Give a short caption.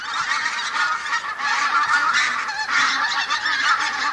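Flock of wild geese honking, many calls overlapping into a continuous clamour.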